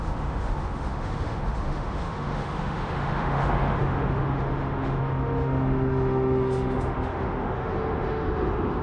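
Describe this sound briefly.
Bicycle riding along a trail with low wind and rolling rumble on the camera microphone.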